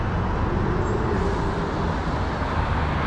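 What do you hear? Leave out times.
Steady wind rush and road traffic noise picked up by a helmet-mounted action camera on a moving bicycle.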